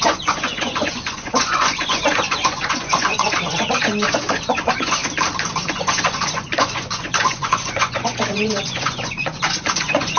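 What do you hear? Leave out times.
Chickens clucking softly in a coop, over a steady dense patter of small clicks and scratches.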